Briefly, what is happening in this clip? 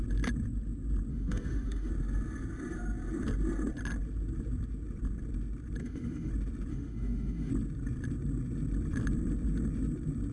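Mountain bike riding a snowy forest trail, heard through the onboard camera as a steady low rumble of wind on the microphone and tyres on the track, with occasional sharp knocks as the bike jolts over bumps.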